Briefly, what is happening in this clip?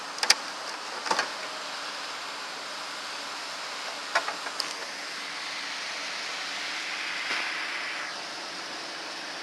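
Scattered sharp clicks and knocks of hands handling plastic parts and wiring around a car's headlight bulb socket, over a steady background hiss.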